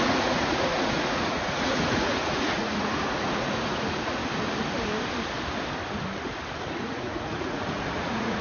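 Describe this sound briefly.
Ocean surf breaking on a shore.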